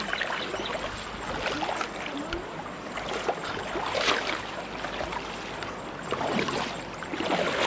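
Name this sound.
wading water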